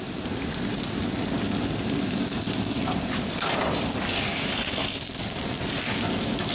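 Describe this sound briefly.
Thick steak sizzling on the hot grate of a propane infrared broiler, the sizzle slowly growing louder.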